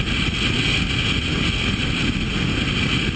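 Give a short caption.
Harley-Davidson V-twin motorcycle engine running steadily at cruising speed, with wind rushing over the microphone.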